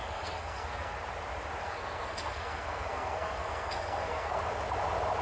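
SM42 diesel shunting locomotive running light toward the listener, its engine rumbling steadily and growing louder as it nears.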